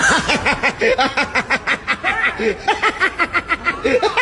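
A man laughing hard, a fast unbroken run of short laughs at about five a second.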